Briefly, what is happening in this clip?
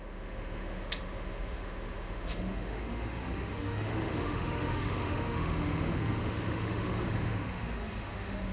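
Cabin sound of a 2008 NovaBus LFS city bus with a Cummins ISL diesel and ZF six-speed automatic: a steady low engine drone.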